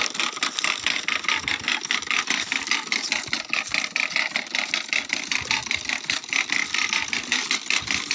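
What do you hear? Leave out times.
A mechanism running with a fast, even clicking rattle.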